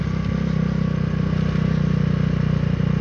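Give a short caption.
KTM Duke 390's single-cylinder engine through an Akrapovic Racing Line exhaust, under way with the revs rising and falling.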